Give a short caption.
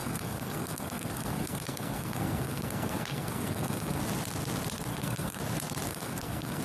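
Wood fire crackling: frequent sharp pops and snaps, irregularly spaced, over a soft steady rush of burning flames.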